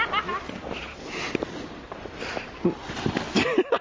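Wooden sledges sliding downhill on snow, their runners hissing over it in swells, with a high-pitched shriek of a voice at the start and short shouts and a few knocks near the end as a rider tumbles off into the snow.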